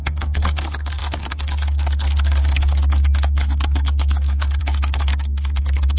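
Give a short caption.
Computer keyboard typing: a rapid, unbroken run of keystrokes over a steady low hum.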